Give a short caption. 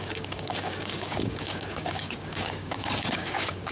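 Scattered light clicks and crinkles of hands handling a swamp cooler hose valve and its cardboard packaging tag against a brass faucet.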